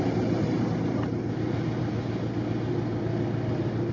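An off-road 4x4's engine running at a steady pitch, with a steady hiss over it.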